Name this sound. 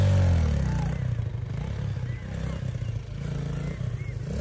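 motorcycle engine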